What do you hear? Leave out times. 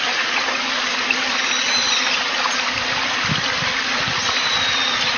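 Outdoor wetland ambience: a steady hiss of running water.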